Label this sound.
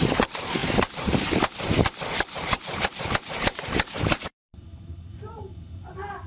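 rifle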